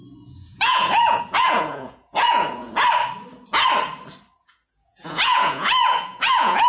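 Beagle barking, about eleven loud barks that each drop in pitch, in two runs with a pause of about a second between them.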